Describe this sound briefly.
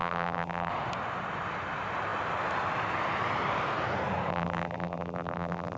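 Diesel coach driving past on a snow-covered road: engine running with steady tyre and road noise.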